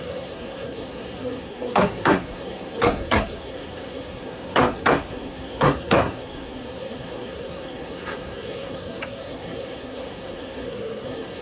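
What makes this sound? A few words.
hammer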